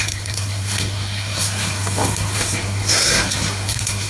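Blue painter's tape being handled and pulled off the edge of a metal board, with a few light clicks and one short tearing rustle about three seconds in, over a steady low hum.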